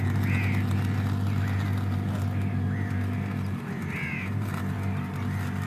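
Crows cawing repeatedly over a steady low hum.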